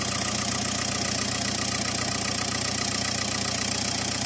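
Audi car engine idling steadily, heard close up from the open engine bay.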